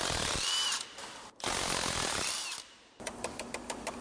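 Cordless Milwaukee impact wrench hammering the flexplate bolts off the back of a BMW N62 V8, in two bursts of about a second each, each with a rising whine. These are followed by a quick run of about eight sharp clicks.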